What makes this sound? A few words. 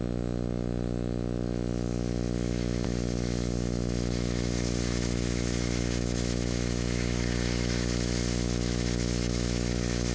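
electrical hum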